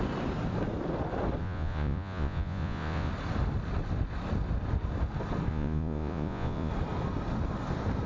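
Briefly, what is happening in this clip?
Wind rumbling and buffeting on the microphone of a moving vehicle, over steady road and engine noise.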